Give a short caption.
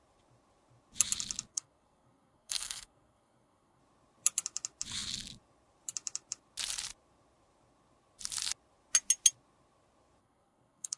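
Metal spatula scooping and pressing crumbly pressed-powder eyeshadow into the metal pans of a palette: short crunchy scrapes alternating with quick runs of sharp taps, with silent gaps between them.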